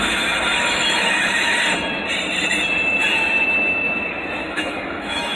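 Freight train with Florida Gulf & Atlantic diesel locomotives and hopper cars rolling past close by: a steady rumble and grind of steel wheels on rail. A thin high wheel squeal comes in about halfway through.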